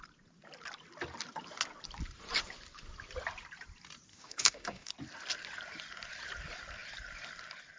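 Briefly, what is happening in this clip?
Scattered clicks and low knocks of handling and gear in a small boat.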